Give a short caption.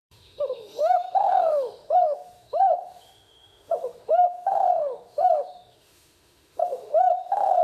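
Spotted dove (tekukur) cooing.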